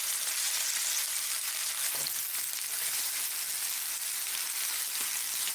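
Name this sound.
frying steak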